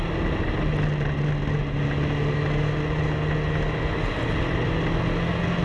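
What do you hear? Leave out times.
Race car engine heard onboard at racing speed.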